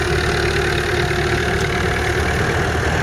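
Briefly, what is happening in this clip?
1961 Massey Ferguson 65's 3.3-litre four-cylinder diesel engine running steadily as the tractor pulls a Ransomes three-furrow reversible plough.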